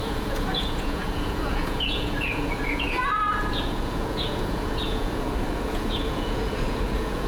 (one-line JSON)
{"title": "Dongyuan St., East Dist., Hsinchu City - The morning street", "date": "2017-09-21 06:10:00", "description": "The morning street, traffic sound, Birds sound, Binaural recordings, Sony PCM D100+ Soundman OKM II", "latitude": "24.80", "longitude": "120.98", "altitude": "29", "timezone": "Asia/Taipei"}